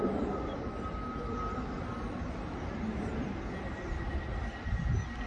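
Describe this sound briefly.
Outdoor city and construction-site ambience: a steady low rumble of distant traffic and machinery.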